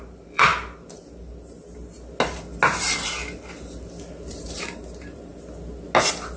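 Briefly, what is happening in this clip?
Kitchen knife chopping wild chives on a wooden cutting board.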